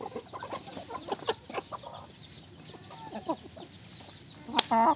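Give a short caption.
A flock of chickens clucking continuously as they feed, many short overlapping calls.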